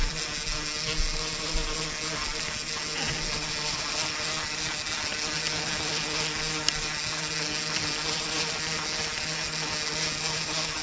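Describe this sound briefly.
Lego Technic plastic gear train driven by a small electric motor, running with a steady buzzing whir.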